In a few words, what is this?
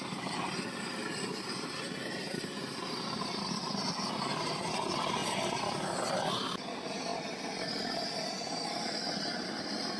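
blowtorch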